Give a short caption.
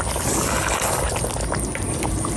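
Thick tomato sauce piquante bubbling at a simmer in a cast-iron Dutch oven, over a low steady rumble.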